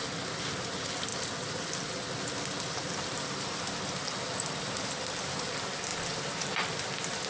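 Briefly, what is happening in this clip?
Hamburg steak patties sizzling in oil in a non-stick frying pan.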